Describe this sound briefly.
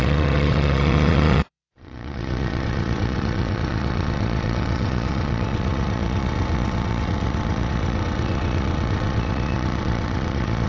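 Workzone scroll saw running steadily as its blade cuts out letters in an elm board, a loud, even motor hum.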